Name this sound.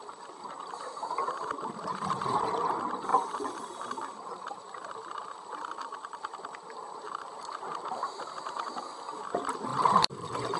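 scuba bubbles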